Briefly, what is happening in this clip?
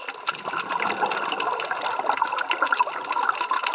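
Underwater sound of a scuba diver breathing through a regulator, heard through the camera housing.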